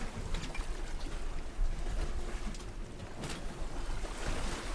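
Wind buffeting the microphone in a loud, steady rumble over the wash of choppy sea against a small boat's hull.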